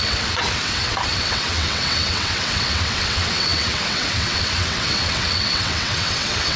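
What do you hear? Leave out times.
Night jungle ambience.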